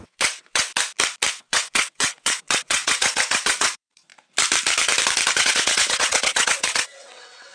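Pneumatic finish nailer firing a quick run of sharp shots as quarter-round trim is nailed along the baseboard. The shots come about four or five a second and speed up, stop briefly about three and a half seconds in, then resume faster at about ten a second.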